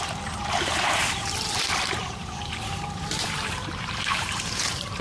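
Hands sloshing and splashing in shallow muddy water while groping for fish, in irregular splashes about a second apart.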